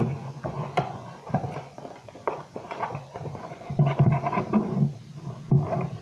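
Handling noise from fingers gripping and shifting an action figure's plastic blister pack and card backing: irregular crackles, rubs and small knocks, the sharpest about three and a half and five and a half seconds in.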